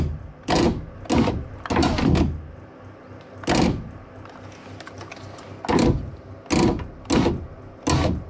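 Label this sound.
power window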